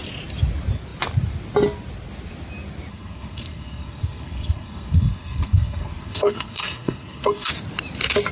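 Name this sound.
knife cutting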